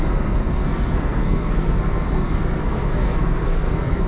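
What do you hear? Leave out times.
Semi truck cruising on the highway, heard from inside the cab: a steady low drone of the diesel engine with road noise from the tyres.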